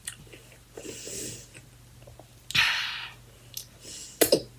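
Close mouth sounds of someone eating: a sharp, breathy noise about three seconds in, then wet clicking smacks of lips and fingers being licked near the end.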